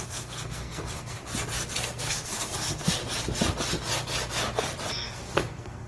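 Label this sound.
chalk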